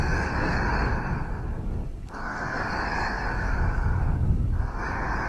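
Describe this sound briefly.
Slow, close breaths blown into a binaural microphone, heard in both ears.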